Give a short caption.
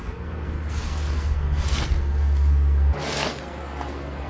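A deep rumble like wind buffeting the microphone.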